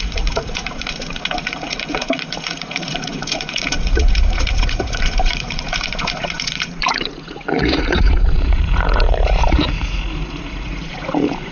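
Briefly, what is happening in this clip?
Water heard through an underwater camera: a steady crackle of small clicks and bubbling as a freediver swims up amid rising bubbles.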